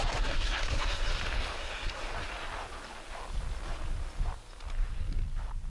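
Wind buffeting the microphone with a steady low rumble, over the hiss of skis sliding on packed snow as a skier pushes off and glides away. The ski hiss is strongest in the first second and then fades.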